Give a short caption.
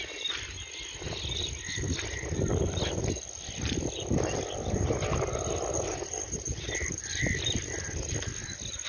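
Evening field ambience: scattered bird chirps.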